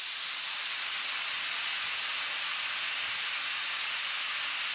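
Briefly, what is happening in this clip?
Steady hiss of rushing compressed air from the pipe grit-blasting equipment, blown up the pipe with the grit switched off to clear the last particles.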